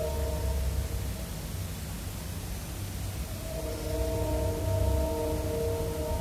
Soundscapes > Indoors
ANVSN0006 AMBIANCE. TRAIN IN THE DISTANCE.
Noche. Interior: departamento en la ciudad. Tren en la distancia. Bocina de tren en la distancia. Algún auto pasa. Tranquilo. Grabado con un Moto g32 Producido en Tucumán, Argentina, en 2025 Night. Interior: apartment in the city. Train in the distance. Train horn in the distance. A car passes by. Quiet. Recorded on a Moto g32